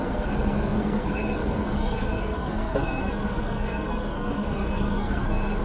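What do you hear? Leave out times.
Steady hum inside a stationary public transport vehicle waiting at a stop.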